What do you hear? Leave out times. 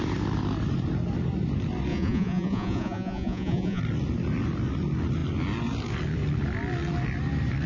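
Motocross dirt bikes racing round the track, their engines running hard and revving in a continuous loud drone.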